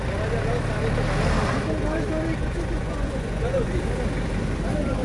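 Several people's voices talking and calling out over a steady low rumble, the voices growing clearer in the second half.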